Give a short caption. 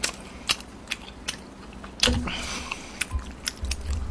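A person chewing food close to a microphone, with a run of sharp, irregular wet mouth clicks and smacks.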